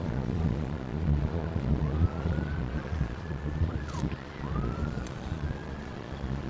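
Wind buffeting the microphone, a steady low rumble. In the middle a faint, distant wail rises and falls in pitch a few times.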